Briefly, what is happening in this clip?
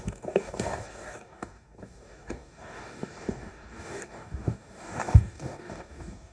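Things being packed into a cloth tote bag: rustling fabric and objects shuffled about, with scattered light knocks.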